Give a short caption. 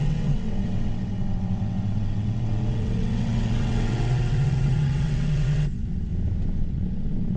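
Car engine running under steady load while driving, heard from inside the car with a rush of road and wind noise.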